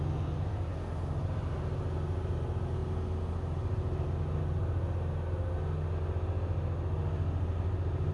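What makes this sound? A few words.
wood chipper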